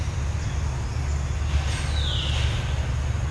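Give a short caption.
Outdoor ambience.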